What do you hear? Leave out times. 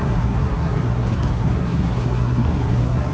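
The 1973 Dodge Dart Swinger's 318 V8 with dual exhaust running as the car drives along, heard from inside the cabin together with road noise. The engine note shifts in pitch a few times.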